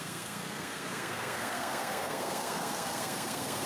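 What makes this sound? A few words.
ambient noise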